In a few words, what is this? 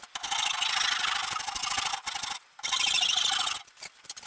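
rasp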